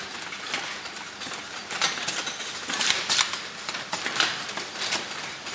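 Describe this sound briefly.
Ribbon bow-making machine (LC-MS6001) running: a continuous mechanical clatter of rapid clicks and knocks over a constant high hiss.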